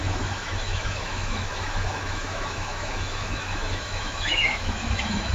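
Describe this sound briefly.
A spoon stirring a soft, wet mashed-potato and egg dough in a glass bowl: quiet, continuous squelching and scraping.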